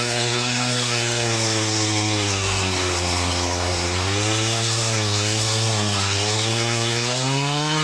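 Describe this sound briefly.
Earthquake gas post hole auger's two-stroke engine running hard as the bit drills into very hard, packed ground.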